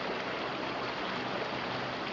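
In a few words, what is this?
creek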